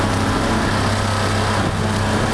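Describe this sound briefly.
40VM vibratory pile hammer clamped on a pile, running continuously as it drives the pile: a loud, steady, deep drone with an even hum.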